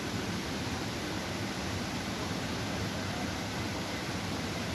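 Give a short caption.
Rushing water of a swollen, muddy forest stream tumbling over rocks.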